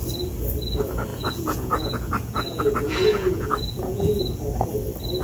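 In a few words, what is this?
insect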